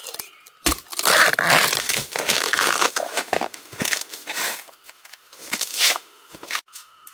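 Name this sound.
tearing plants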